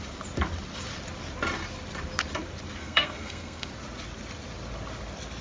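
Short rustles and light clicks from a plastic nursery pot and damp potting soil as a young Monstera adansonii is worked out of the pot, a handful of them in the first three seconds.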